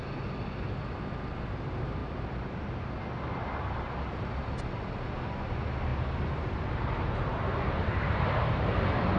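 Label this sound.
jet airliner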